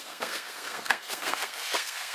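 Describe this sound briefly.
Bathroom tap running steadily into a ceramic sink while a child's feet are rinsed under it.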